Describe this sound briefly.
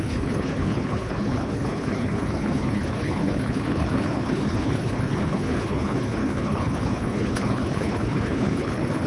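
Fire engine's diesel engine running steadily while it pumps water into the hose lines.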